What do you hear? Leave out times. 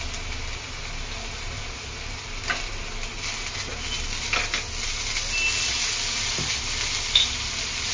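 Shredded boiled chicken sizzling steadily in a hot non-stick frying pan.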